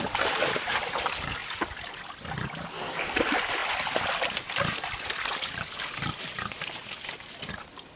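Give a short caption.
Mangalica pigs grunting and moving about in a muddy wallow, with wet mud and water noise.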